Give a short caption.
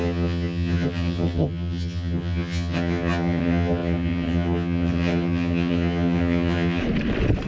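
Wind buffeting the microphone over the rumble of a GT Avalanche mountain bike's tyres on a rough dirt trail.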